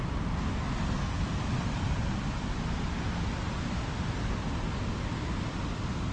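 Wind buffeting the microphone over the steady rush of rough surf breaking along the shore.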